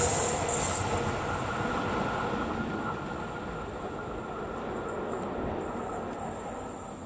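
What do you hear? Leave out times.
FS E464 electric locomotive running light past at speed.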